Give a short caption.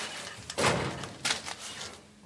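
Scuffing, rustling and bumping as a man clambers out through the door opening of a bare steel car body braced with square tubing. The noises come irregularly.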